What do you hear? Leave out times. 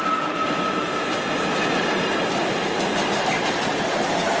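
Direct Rail Services Class 88 locomotive 88002 passing with a long container freight train.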